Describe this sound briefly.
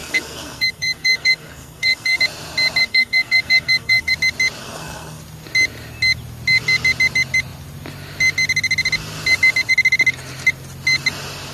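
Handheld metal-detecting pinpointer beeping in short, same-pitched bleeps as it is probed through loose soil.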